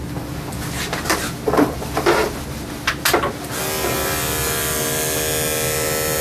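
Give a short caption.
Electric dog-grooming clippers buzzing steadily as a matted coat is shaved off.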